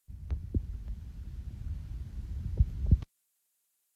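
Handling noise from a hand or arm pressed against the phone's microphone: muffled low rumbling with a few dull thumps, cutting off suddenly near the end.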